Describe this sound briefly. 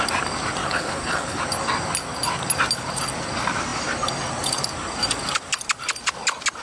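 An adult American Bulldog and her puppy play-wrestling, with short dog vocalizations scattered throughout.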